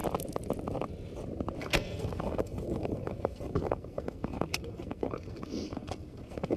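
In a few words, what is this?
spud bar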